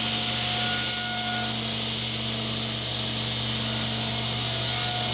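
Table saw running steadily at full speed: an even motor hum with the spinning blade's whir, no change in pitch or level.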